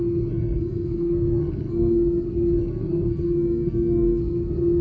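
Cabin noise of an Airbus A330-300 taxiing with its GE CF6-80 engines at idle: a steady low rumble with a constant hum that swells and dips slightly.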